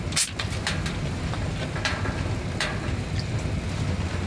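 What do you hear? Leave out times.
Firewood crackling in a wood-burning stove over a steady low rumble, with sharp pops scattered throughout.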